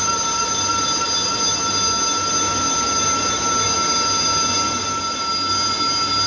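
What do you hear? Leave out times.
Metal lathe cutting a spinning metal sleeve, the tool bit squealing in one steady high-pitched tone over the machine's running noise.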